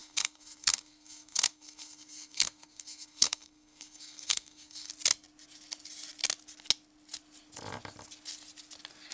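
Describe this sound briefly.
Small scissors snipping through burlap (jute cloth) glued along the edge of a cardboard frame: a long run of irregular, sharp snips. A steady low hum lies underneath.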